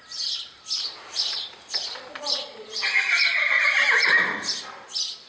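A horse neighs once, a loud call of about two seconds that drops in pitch as it ends.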